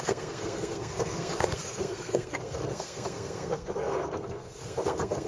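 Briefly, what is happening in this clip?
Wind rushing over the microphone of a camera carried in flight, a loud continuous roar that swells and eases in gusts.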